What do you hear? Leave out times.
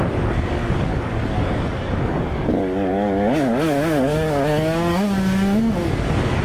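Dirt bike engine under way, revving up in rising pitch and dropping back again and again as the throttle is opened and shifts or lifts come.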